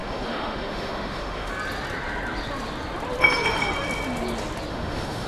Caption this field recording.
Break a Bottle, city noise, Captation : ZOOM H6